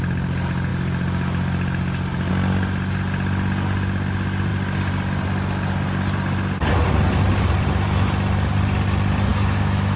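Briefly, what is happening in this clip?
Kubota L2402DTM tractor's diesel engine running steadily on the road.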